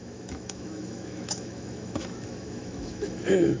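A few faint, sparse clicks of disassembled pistol parts being handled over a steady low hum, then a man clearing his throat near the end, which is the loudest sound.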